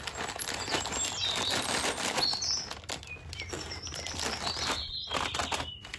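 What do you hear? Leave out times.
A sealed metallised-plastic snack pouch crinkling and rustling as hands press, rub and flip it, in irregular bursts with short pauses.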